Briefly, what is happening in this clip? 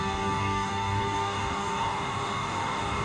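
Formula single-seater racing car's engine heard from the onboard camera, held at high revs at full throttle. The steady, high engine note drops in pitch at each upshift, several times.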